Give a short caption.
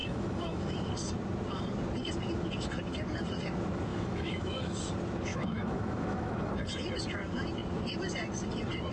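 Steady road and tyre noise inside the cabin of a 2011 VW Tiguan SEL at highway speed, the low-profile 50-series tyres on 18-inch wheels humming on the concrete interstate. Muffled talk runs underneath.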